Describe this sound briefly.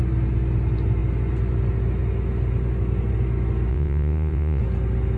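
John Deere T660 Hillmaster combine's engine running steadily at about 1200 rpm, heard from inside the cab as a low drone with a steady hum over it, while the Hillmaster levelling hydraulics tilt the machine.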